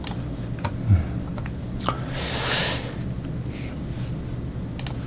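A few sharp, scattered computer mouse clicks over quiet room tone, with a soft hiss a little past two seconds in.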